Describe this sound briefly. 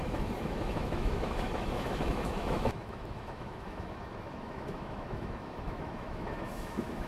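A Duronto Express train running at speed, heard from an open coach door.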